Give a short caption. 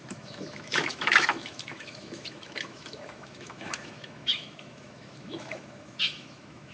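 Shallow water splashing and sloshing in irregular bursts as hands grope through it for fish.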